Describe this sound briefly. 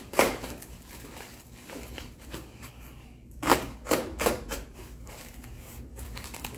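Plastic wrapping crinkling and crackling in quick, irregular snaps as a large wrapped package is pulled and cut open by hand.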